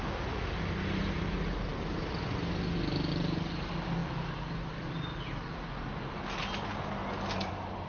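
Yamaha Raptor 700 quad's single-cylinder engine idling steadily, with a couple of short rattles near the end.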